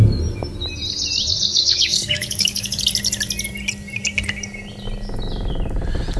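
High, bird-like chirps and a fast chittering trill in the first half over a steady low hum, with a low rumble rising near the end.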